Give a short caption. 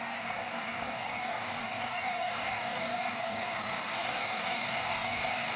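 LNER A4 class three-cylinder Pacific steam locomotive 60007 Sir Nigel Gresley drawing nearer with its train, a steady sound of working steam and hiss growing louder.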